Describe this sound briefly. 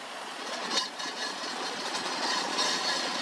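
Heavy equipment engine running steadily under work.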